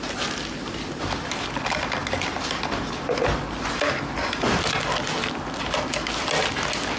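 Handling noise from a metal-cased KTMFlash ECU programmer box and its packing: irregular clicks and knocks with plastic and bubble-wrap crinkling, the sharpest knocks about four seconds in and again near the end.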